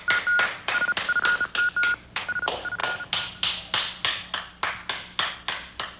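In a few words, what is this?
clapping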